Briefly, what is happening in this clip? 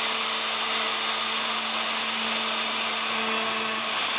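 Home-built CNC machine cutting a logo, its spindle motor running steadily under load with a constant hum and a dense hiss over it.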